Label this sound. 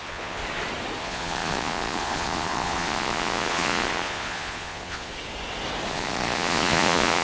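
sea waves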